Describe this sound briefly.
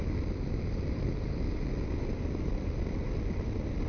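Steady wind rush and engine drone of a BMW R 1250 RT boxer-twin motorcycle riding at road speed, with wind buffeting the microphone.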